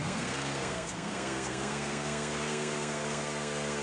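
Dodge Ram 2500's gasoline Magnum V8, running with no air box, revs up and down for about two seconds, then holds at a steady high speed. The throttle is stuck open, which they trace to a seal caught in the intake.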